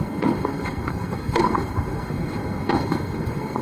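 Tennis ball struck back and forth with racquets in a baseline rally on a clay court: three sharp hits, roughly a second and a quarter apart.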